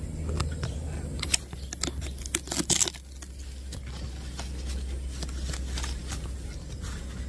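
Handling noise: scattered sharp clicks and rustles over a steady low rumble, with the loudest click about two and a half seconds in.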